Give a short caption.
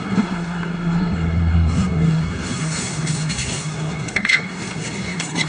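Scattered light metallic clicks and clinks as steel flywheel bolts are threaded by hand into the crankshaft flange, over a faint low hum.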